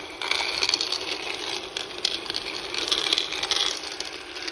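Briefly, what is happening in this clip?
Chulucanas white 'porcelain' cocoa beans tumbling in a cocoa-bean roaster's pan, swept round by its metal stirring paddle during a gentle 120 °C roast: a steady, dense clatter of small clicks, rolling like pebbles on a beach.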